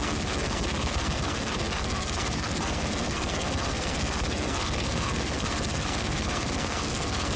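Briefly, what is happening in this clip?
Noisecore track: a loud, unbroken wall of distorted noise covering every pitch.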